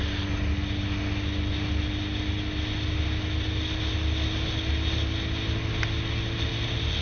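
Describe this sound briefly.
Suzuki Hayabusa inline-four with M4 aftermarket exhaust running at a steady cruise, heard through heavy wind rumble on the camera's built-in microphone.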